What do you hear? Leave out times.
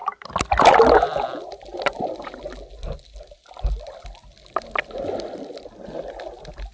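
Water gurgling and sloshing heard through a camera held just under the sea surface, in irregular bursts.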